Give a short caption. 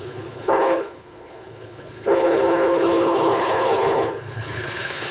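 Amtrak passenger train sounding its horn in the grade-crossing pattern of long, long, short, long as it approaches.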